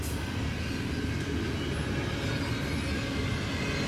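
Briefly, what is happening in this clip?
Steel wheels of an intermodal freight train's double-stack container cars and trailer flatcars rolling past on the rails, a steady low rumble.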